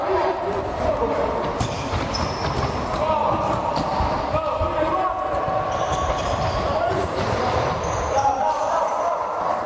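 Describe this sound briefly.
Futsal being played in a sports hall: players' shouts and calls with repeated thuds of the ball being kicked and bouncing on the wooden floor, echoing in the hall.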